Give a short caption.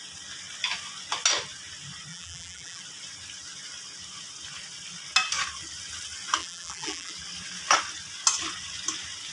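Broccoli, capsicum and beef sizzling in a hot wok while being stir-fried: a steady high hiss.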